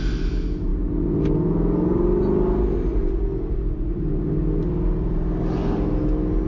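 Ford Mustang GT's 5.0-litre V8, fitted with an ESS centrifugal supercharger, heard from inside the cabin while driving: a steady low rumble whose pitch rises and falls gently.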